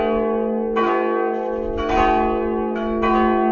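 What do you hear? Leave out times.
Full peal of three swinging bronze church bells, tuned roughly F♯¹, G♯¹ and C♯² and cast by the Fischer brothers of Trnava, ringing together.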